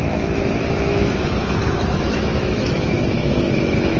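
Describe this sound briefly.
Street traffic on the road alongside.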